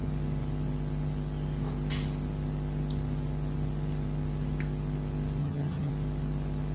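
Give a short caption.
A steady, droning machine hum that holds several fixed pitches without change, with faint small clicks now and then.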